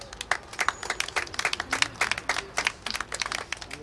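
Audience applauding, many separate hand claps in an irregular patter.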